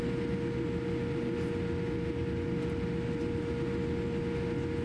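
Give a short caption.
Steady cabin noise inside a Boeing 787-8 taxiing with its engines at idle: an even rumble with a constant humming tone running through it.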